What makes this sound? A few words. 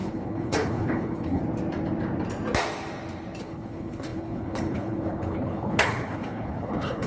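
hand tools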